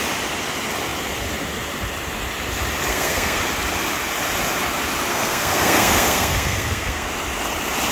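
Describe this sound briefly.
Ocean surf breaking and washing up the sand at the shoreline, with wind rumbling on the microphone.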